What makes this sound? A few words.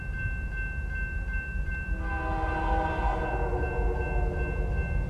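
train crossing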